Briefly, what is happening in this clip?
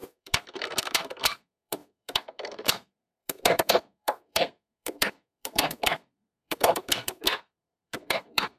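Small metal magnetic balls clicking and snapping against one another as strips and rows are pressed together by hand, in rapid, irregular clicks and short rattles.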